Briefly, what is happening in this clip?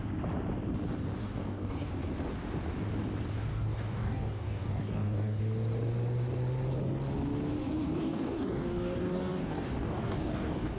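Wind rushing over the microphone of a moving vehicle, with its engine running underneath. The engine note holds steady for a while.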